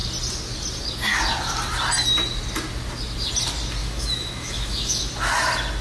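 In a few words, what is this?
breathing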